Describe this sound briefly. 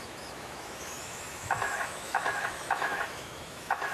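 Radio-controlled late model oval cars racing on clay: high whines from their electric motors rise and fall as the cars accelerate, with short buzzing bursts several times as cars go by.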